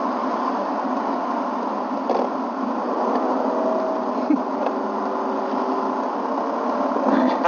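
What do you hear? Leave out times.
Car engine and road noise heard inside the cabin while driving slowly through town streets, a steady thin drone.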